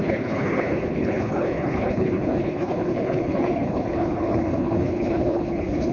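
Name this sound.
hydroplane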